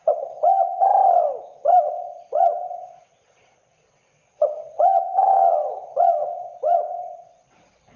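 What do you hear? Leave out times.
Spotted dove (tekukur) cooing.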